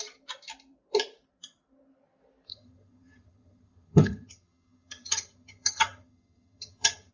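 Hex key turning a screw in a metal extruder bracket, with small metal parts clicking and ticking in irregular taps and one louder knock a little past halfway.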